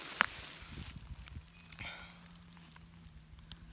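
Footsteps and rustling in dry leaf litter, with one sharp click about half a second in; after about a second it quietens, leaving a faint steady low hum.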